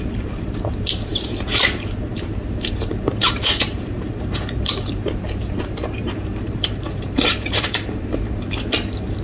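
Close-up mouth sounds of someone eating chicken by hand: chewing with irregular sharp clicks and crunches, the loudest about one and a half and three and a half seconds in.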